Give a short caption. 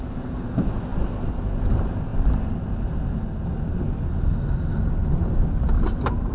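A vehicle's engine and road noise heard from inside the cab: a low idle while stationary.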